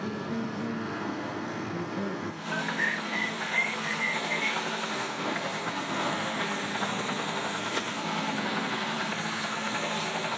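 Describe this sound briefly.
Road vehicle engines running as a motor scooter and an old saloon car drive along the road.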